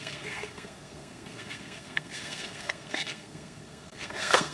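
Cardboard box and paper sleeve handled by hand, rubbing and rustling, with a louder scrape about four and a half seconds in as the round inner container slides out of the sleeve.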